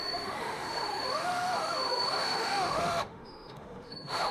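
Cordless drill running under load as it drives screws to fasten a skateboard truck to the deck, its motor pitch rising and falling with the trigger. It stops suddenly about three seconds in, and a couple of short bursts follow near the end.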